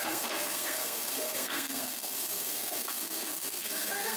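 Food sizzling on a teppanyaki iron griddle, with a few sharp scrapes and taps of metal spatulas on the plate, the loudest about half a second in.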